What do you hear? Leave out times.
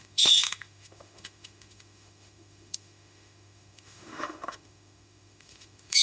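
Hands handling and twisting open a plastic surprise-egg capsule.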